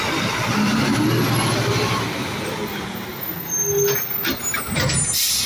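Automated side-loader garbage truck's diesel engine revving up as the truck pulls away from the curb, with a brief loud hiss of its air brakes a little past four and a half seconds in and a few knocks after it.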